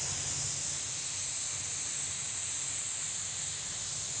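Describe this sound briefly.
Gravity-feed paint spray gun hissing steadily as compressed air atomises a coat of candy blue paint.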